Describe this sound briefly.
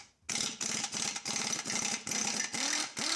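Impact wrench hammering out outboard powerhead bolts in three bursts, its motor pitch rising and falling with the trigger.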